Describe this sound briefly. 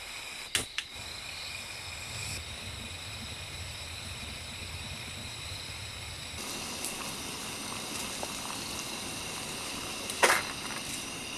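Camp cookware being handled: a few sharp clicks and knocks of stainless utensils over a steady background hiss.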